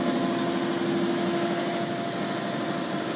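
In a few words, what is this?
deburring machine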